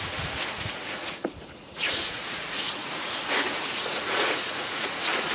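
Garden hose spray nozzle hissing as it sprays a fine mist of water, in two spells with a short break about one and a half seconds in. It shuts off with a sharp click near the end.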